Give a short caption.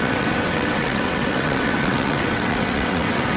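Horizontal hydraulic baler running steadily while baling fibre, a hum with a steady whine from its motor and hydraulic pump.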